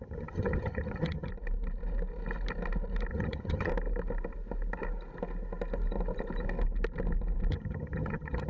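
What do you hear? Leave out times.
Off-road motorcycle engine running at low, steady revs while riding slowly over a rough rocky trail, with frequent knocks and clatter from stones and the suspension.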